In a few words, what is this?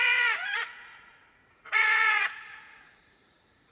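macaw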